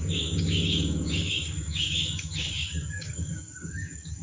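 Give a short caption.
Birds chirping in short runs of high calls, over a steady high insect drone.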